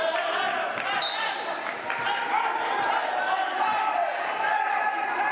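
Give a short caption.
Referee's whistle in a wrestling bout.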